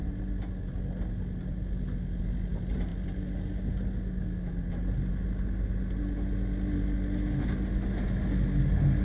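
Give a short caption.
New Holland B95 backhoe loader's diesel engine working under load as the front loader bucket pushes and levels dirt.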